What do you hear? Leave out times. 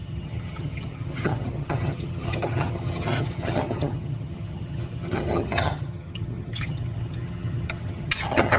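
Metal ladle stirring a thick meat stew in a stainless steel pot, knocking and scraping against the pot's sides at irregular intervals, over a steady low hum.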